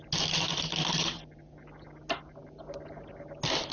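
Go stones clicking and clattering against a large demonstration Go board as moves are placed and stones are handled. There is a dense run of clicks lasting about a second, a single click a little past two seconds, and another short run near the end.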